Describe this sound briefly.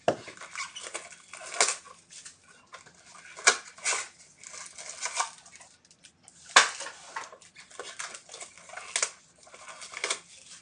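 Wrapping of a trading-card hobby box being torn open and foil card packs handled, in irregular bursts of tearing and crinkling, with a few sharp clicks along the way.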